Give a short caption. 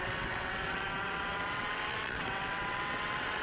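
Racing kart engine heard close up.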